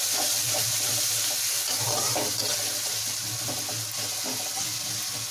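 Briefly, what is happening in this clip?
Sliced onions with ginger and garlic frying in hot oil in a kadhai, a steady sizzle, with a metal spatula scraping and stirring them.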